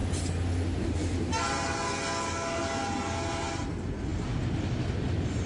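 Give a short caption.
A freight train of autorack cars rolling past close by, with a steady, loud rumble of wheels on rail and clickety-clack over the joints.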